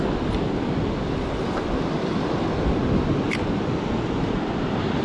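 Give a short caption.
Steady wash of sea surf.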